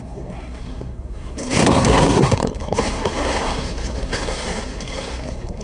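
Rustling and scraping handling noise from a phone being moved around a van cab past a plastic bag, loudest about two seconds in, followed by two sharp knocks about a second later.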